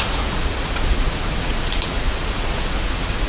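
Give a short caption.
Computer mouse clicking.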